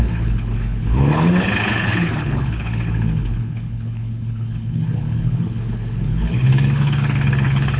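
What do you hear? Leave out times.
Straight-axle Toyota crawler's engine running and revving as it works through mud holes.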